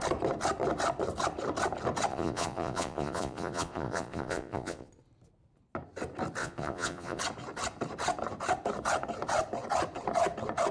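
Lie-Nielsen No. 40-1/2 scrub plane taking heavy cuts across a board in quick up-and-back diagonal strokes, roughly four a second, each stroke a coarse rasping shave of wood. The strokes stop for about a second midway, then start again.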